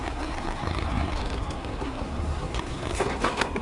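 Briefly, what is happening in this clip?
Bicycle ride along a paved path: steady rolling and wind rumble on the microphone.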